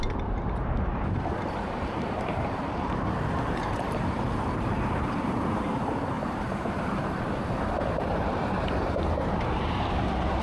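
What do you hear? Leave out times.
Road traffic passing close by, cars swelling up and fading away several times.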